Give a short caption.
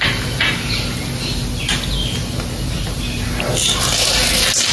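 Dry puffed rice, peanuts and roasted gram rustling and clicking against an aluminium kadai as they are mixed.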